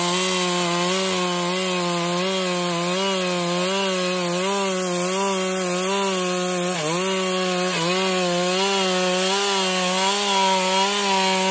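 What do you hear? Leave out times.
Stihl MS 382 two-stroke chainsaw running at full throttle, ripping lengthwise through a jabon log.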